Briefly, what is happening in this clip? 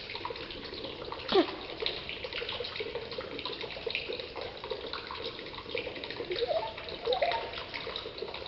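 English budgie warbling: an unbroken, scratchy chatter full of tiny clicks, with a few squeaky slides in pitch scattered through it.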